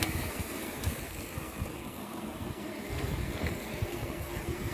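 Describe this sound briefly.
A line of bicycles rolling past on an asphalt road, with wind rumbling unevenly on the microphone.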